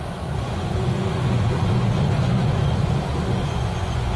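Hot air rework station blowing a steady stream of hot air onto heat-shrink tubing to shrink it: a continuous rush of air over a low hum, swelling a little through the middle and easing near the end.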